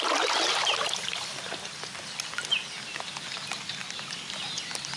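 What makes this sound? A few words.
kayak paddle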